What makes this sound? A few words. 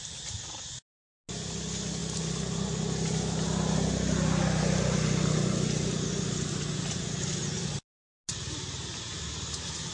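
vehicle engine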